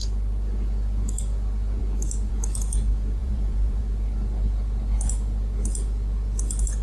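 Computer mouse clicking in short, scattered clicks while a CAD circle is drawn and its radius constraint is set. A steady low electrical hum runs underneath.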